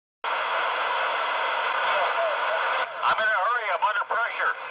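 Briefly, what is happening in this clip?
Cobra 29 LTD Classic CB radio receiving.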